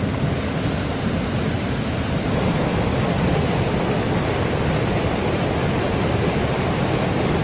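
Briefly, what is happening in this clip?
A small mountain river rushing steadily, an even sound of flowing water with no breaks.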